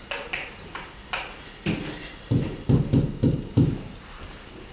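A few faint clicks, then about five soft knocks in quick succession near the middle, from a stylus or pen tip striking the glass of an interactive touchscreen whiteboard as an equation is written.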